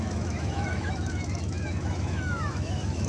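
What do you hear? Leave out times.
Classic cars' engines rumbling steadily as they creep past at close range, with a crowd's voices and calls over them.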